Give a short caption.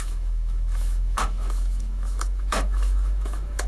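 Plastic clips of an ASUS UX303LA laptop's display front bezel snapping into place as it is pressed down around the edge.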